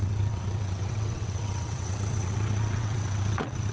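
Dodge Viper RT/10's 8.0-litre V10 idling steadily, with a brief dropout near the end.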